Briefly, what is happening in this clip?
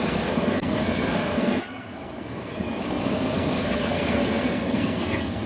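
Al Boraq high-speed train, an Alstom Euroduplex double-deck trainset, passing at speed.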